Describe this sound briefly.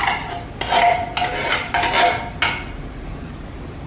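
A metal spoon scraping and clinking against the inside of a tin can, scooping thick condensed soup out into a slow cooker. The short scrapes and taps come in bunches, with a brief ringing of the can.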